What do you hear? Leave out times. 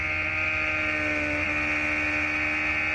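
Motorcycle engine at speed on a racetrack, heard from the bike itself. The note dips early.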